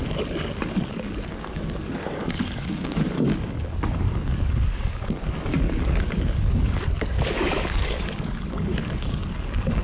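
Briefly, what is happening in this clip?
Wind buffeting the microphone in a low, steady rumble, with scattered knocks and handling noise on a boat deck.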